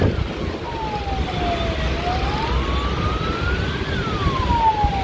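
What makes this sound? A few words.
siren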